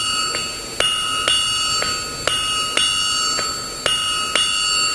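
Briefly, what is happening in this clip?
Hand hammer striking a hot mild steel bar on an anvil, drawing a square point.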